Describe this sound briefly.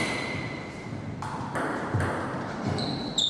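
Table tennis rallies: a celluloid ball clicking rapidly back and forth off the bats and the table, with short high squeaks of shoes on the hall floor and voices in between points.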